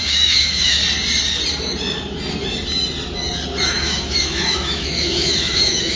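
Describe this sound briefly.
A dense, steady chorus of many birds chirping high and continuously, with a low rumble underneath.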